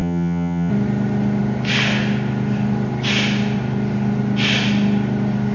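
Three short, forceful exhalations about a second and a half apart, from a man pressing a pair of kettlebells while lying on the floor, over a steady low hum.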